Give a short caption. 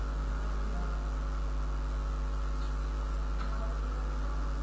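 Steady electrical hum and hiss from the recording's microphone chain.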